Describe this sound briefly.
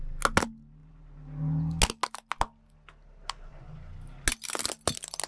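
A car tyre crushing painted coconut shells: a series of sharp cracks as the shells break, over a low steady engine hum.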